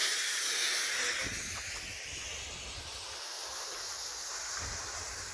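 Green visco fuse, three strands tied together, hissing steadily as it burns down toward a bundle of firecrackers. The hiss is loudest for the first second and a half, then continues a little quieter over a low rumble.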